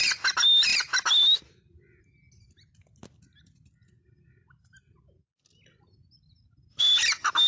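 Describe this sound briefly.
Grey francolin calling.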